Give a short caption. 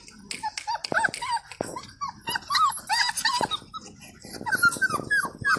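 Five-week-old Rottweiler puppies whining and yelping in short, high, overlapping calls.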